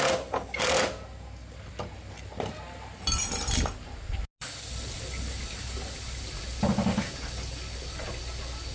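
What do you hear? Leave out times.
A cordless impact driver runs in about five short bursts on the Cub 72 motorcycle's rear fittings.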